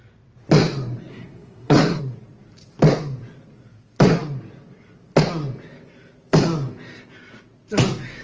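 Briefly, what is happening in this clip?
A man's fists punching a concrete jail-cell wall again and again.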